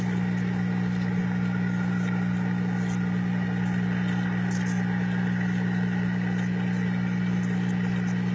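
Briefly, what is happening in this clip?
Steady, unchanging low hum of an electric pump running on a fish tank.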